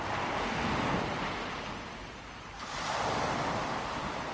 Fangshan Township, Pingtung County - Late night seaside
Late night seaside, traffic sound, Sound of the waves
Zoom H2n MS+XY
Pingtung County, Taiwan, 28 March 2018